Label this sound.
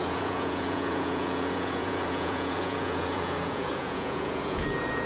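truck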